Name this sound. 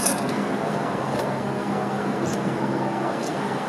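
ambient noise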